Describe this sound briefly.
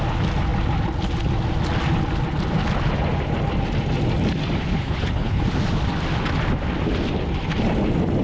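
Small fishing boat under way at sea: its engine running with a steady drone, and wind buffeting the microphone.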